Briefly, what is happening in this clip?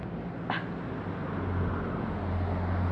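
A car passing close by.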